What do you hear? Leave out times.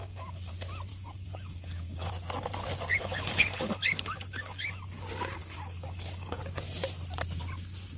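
Nursing puppies giving small squeaks and grunts while the mother dog eats from a plastic bowl, with chewing, lapping and patter.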